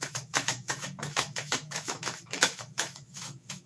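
Tarot cards being shuffled by hand: a quick, irregular run of soft card clicks and flicks.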